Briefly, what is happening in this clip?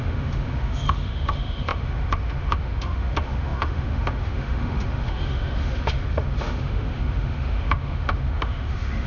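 Meat cleaver chopping roast pork on a round wooden chopping block.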